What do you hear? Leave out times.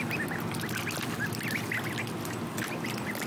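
Young ducks calling with many short, high cheeps and soft quacks while they swim and dabble, with small splashes and clicks from the water.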